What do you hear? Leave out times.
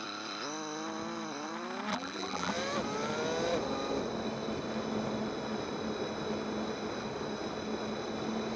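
Motorcycle engine at a steady cruise under a rush of wind noise.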